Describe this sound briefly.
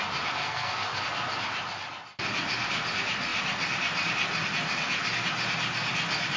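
Model trains running on an exhibition layout: a steady rolling hiss of wheels on track over hall ambience.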